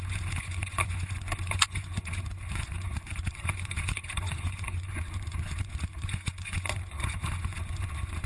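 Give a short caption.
Steady low rumble of wind and vibration noise on a moving action camera, with a few scattered light clicks.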